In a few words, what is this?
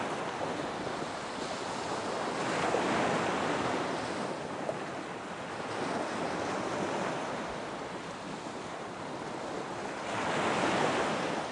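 ocean waves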